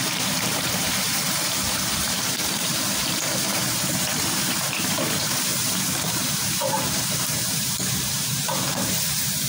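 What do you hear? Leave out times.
Bakwan (vegetable fritters) deep-frying in hot cooking oil in a wok: a steady sizzle full of small crackles, with a few clicks from a metal spatula.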